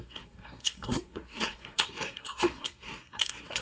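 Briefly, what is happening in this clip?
Close-up chewing and crunching of mouthfuls of Reese's Puffs cereal in milk.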